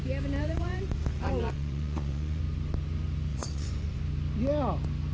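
Soft talk among golfers in short snatches, broken by about six sharp clicks between a half and three and a half seconds in, over a steady low hum.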